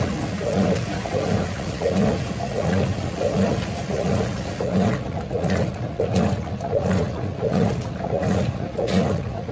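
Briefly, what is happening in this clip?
GE Imagination 10 kg top-loading washing machine in the wash stage of its quick cycle, its motor driving the agitator back and forth in a steady rhythm. Low water sloshes and churns with each stroke, over a continuous motor hum.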